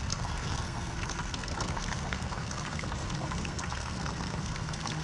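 River water lapping and trickling among shoreline rocks, a steady wash with many small irregular splashes.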